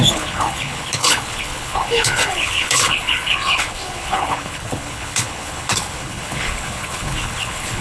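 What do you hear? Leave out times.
Metal spatula scraping and knocking against a metal wok while vegetables and shrimp are stir-fried, over a faint steady sizzle.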